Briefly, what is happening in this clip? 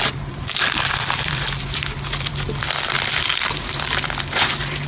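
Foam-bead slime (floam) being pressed, squeezed and stretched by hand, its foam beads crackling and crunching in quick clicks.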